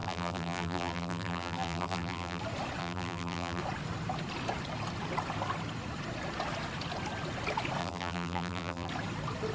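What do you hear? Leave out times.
Fast water flowing down a narrow stone-lined irrigation canal, a steady churning rush.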